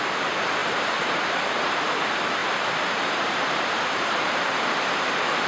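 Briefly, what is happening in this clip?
Shallow, rocky river rushing over stones and small cascades: a steady, even rush of water.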